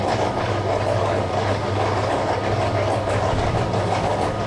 berlin, bürknerstraße: fassadenarbeiten - the city, the country & me: concrete mixer
mischmaschine auf dem bürgersteig / concrete mixer on the pavement
the city, the country & me: may 12, 2009
Berlin, Germany, 12 May 2009, ~09:00